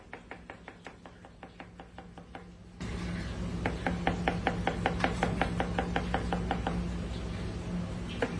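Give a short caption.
Kitchen knife rapidly slicing onion and red and green peppers on a plastic cutting board.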